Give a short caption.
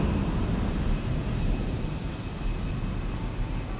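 Chiba Urban Monorail suspended train car pulling out of the station and running past.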